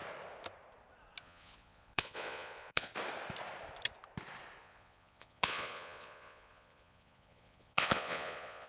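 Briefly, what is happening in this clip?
Shotguns firing repeatedly at driven pheasants: more than a dozen shots, some close and loud, others fainter and farther off, each trailing off in an echo.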